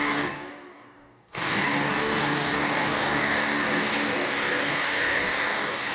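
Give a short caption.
Cordless drill boring through a metal strip, metal chips coming off the bit.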